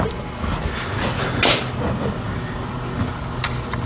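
A few sharp, isolated clicks and light taps; the loudest comes about one and a half seconds in and another about two seconds later.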